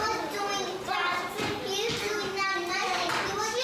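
Young children's voices talking and chattering over one another.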